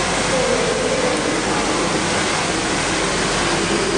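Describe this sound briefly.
Steam locomotive 60163 Tornado, a Peppercorn A1 Pacific, standing at the platform with a steady, loud hiss of steam under the station roof.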